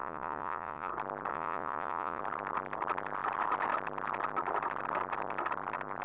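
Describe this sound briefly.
Mountain bike descending a rocky dirt trail, heard from a camera mounted on the bike or rider: a continuous rough rumble and rattle of tyres on loose stones and the bike shaking over the ground.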